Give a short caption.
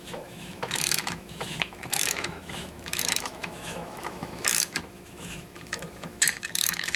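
Ratcheting tap handle clicking in repeated short bursts as a tap is turned in, cutting new threads in a stripped spark plug hole of an outboard cylinder head to take a thread-repair insert.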